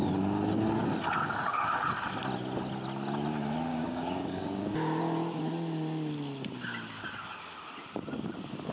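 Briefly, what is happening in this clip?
Subaru Impreza rally car's flat-four boxer engine revving hard, its pitch climbing and falling again and again as it accelerates, changes gear and lifts off through tight turns.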